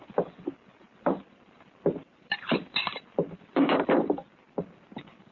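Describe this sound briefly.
A metal spoon scraping and clinking against a pan of beans in quick, irregular strokes.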